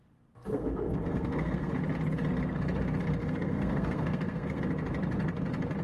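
Coe coil cradle straightener running under power, its drive turning the straightening rolls: a steady low machine hum with a fine, fast rattle. It comes in abruptly under a second in.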